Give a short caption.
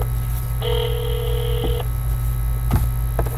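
Ringback tone of an outgoing call heard through a mobile phone's speaker.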